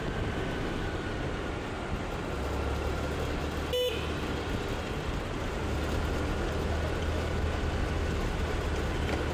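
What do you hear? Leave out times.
Traffic heard while riding a two-wheeler: a steady engine and road hum.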